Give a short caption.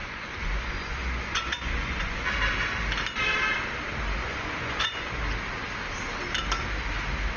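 Steel socket and wrench clinking against a bolt as they are fitted and turned.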